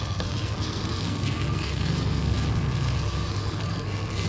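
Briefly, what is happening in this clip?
Gloved hand squishing and kneading sliced pork in a wet egg-and-cornstarch marinade in a glass bowl, heard as a low rumbling handling noise over a steady hum.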